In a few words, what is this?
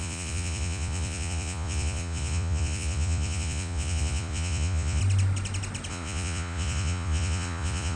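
hummingbird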